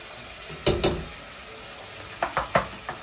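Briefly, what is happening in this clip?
Chopped celery and herbs sizzling as they are stirred in a hot steel pot.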